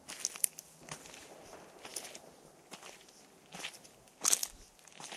Outdoors walk on autumn leaves recorded with a zoom h6.